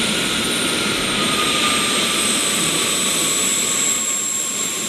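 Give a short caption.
Four JetsMunt 166 model jet turbines of a large RC Airbus A380 model running at taxi power, a steady high whine over rushing exhaust noise.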